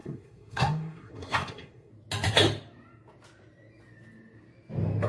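Kitchen clatter: dishes and utensils knocking and scraping in a handful of short, sudden bursts, the loudest about two and a half seconds in and another cluster near the end.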